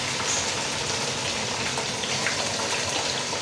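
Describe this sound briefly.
Raw chicken pieces frying in hot oil in a nonstick karahi: a steady sizzle with a few faint ticks.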